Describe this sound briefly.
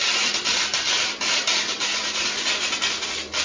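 Electric arc welding.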